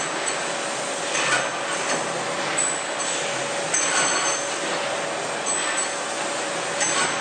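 Powered ridge-tile roller running: its electric motor hums steadily while its wheeled carriage rolls along steel rails over the concrete mould, with a few clinks and knocks of metal.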